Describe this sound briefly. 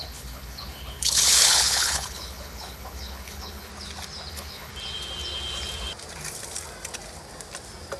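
Small fish being squeezed and rinsed by hand in a steel pan of water, water sloshing and dribbling off them.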